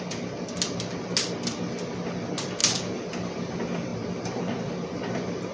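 Galvanized steel pipe fittings clinking and knocking against each other as they are handled and threaded together for a dry fit. There are a handful of sharp metallic clicks in the first three seconds, over a steady low hum.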